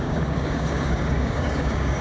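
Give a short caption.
Large crawler bulldozer's diesel engine running steadily under load as the machine pushes a heap of dark material with its blade: a heavy, even low drone under a noisy rumble.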